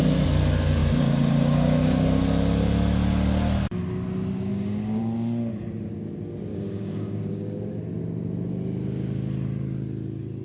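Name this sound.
motorcycle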